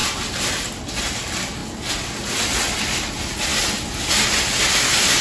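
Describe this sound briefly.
Soft, uneven rustling of disposable plastic gloves and squishing of raw ground turkey as hands roll meatballs and set them on a baking sheet.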